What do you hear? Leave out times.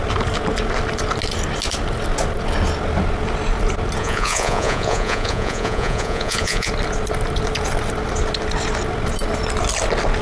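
Pani puri (golgappa) being eaten up close: crisp fried puri shells crunching between the teeth, with wet chewing in between.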